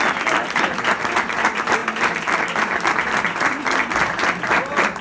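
Audience applauding: a small crowd clapping steadily, with one person's hands clapping close by.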